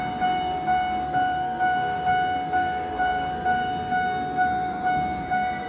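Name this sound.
railroad crossing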